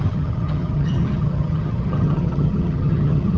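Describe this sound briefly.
Steady low rumble of city street ambience, with traffic noise and a few short knocks and clicks.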